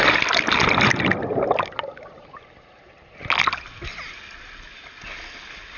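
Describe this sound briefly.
Water-slide rider splashing down into a pool.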